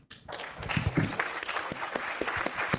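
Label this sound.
applause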